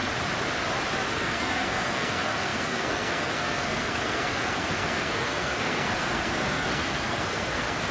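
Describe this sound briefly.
Water rushing steadily through a salmon fish ladder: an even, unbroken hiss.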